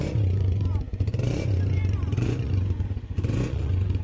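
Honda CG125 motorcycle's single-cylinder four-stroke engine running, its pitch rising and falling about once a second as the throttle is blipped.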